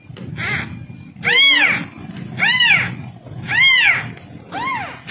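Newborn kittens meowing: a series of high-pitched mews, each rising then falling in pitch, about one a second.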